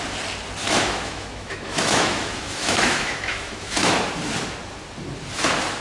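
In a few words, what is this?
plastic bags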